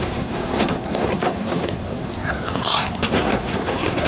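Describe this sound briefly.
Close-up chewing and crunching of Jiffy Pop butter-flavoured stovetop popcorn, eaten by the handful.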